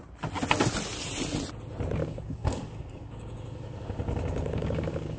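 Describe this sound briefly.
Mountain bike riding past over a leaf-covered dirt trail: tyres rolling and crunching through dry leaves.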